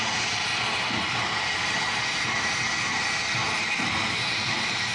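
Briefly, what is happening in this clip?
Canadian Pacific 2816, a Class H-1b 4-6-4 Hudson steam locomotive, approaching with its train: a steady, even noise of the working engine and moving cars.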